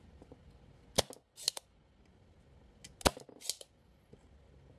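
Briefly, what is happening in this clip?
Irregular sharp clicks and snaps of bench work desoldering a chip from a circuit board.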